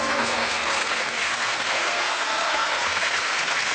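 Studio audience applauding, with a few voices calling out over the clapping near the start.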